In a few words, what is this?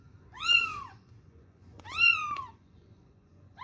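kitten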